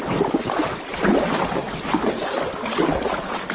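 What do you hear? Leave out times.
Splashing and sloshing of someone wading upstream through a shallow river, with irregular knocks underfoot.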